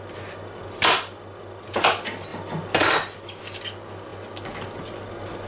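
Kitchen knife knocking on a plastic cutting board while cutting apple: three sharp knocks about a second apart, then a few lighter clicks.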